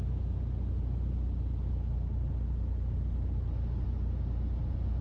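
A 1975 Mooney M20F's 200 hp fuel-injected four-cylinder Lycoming IO-360 engine and propeller running steadily in cruise flight, heard inside the cabin as a loud, even low drone with air noise over it.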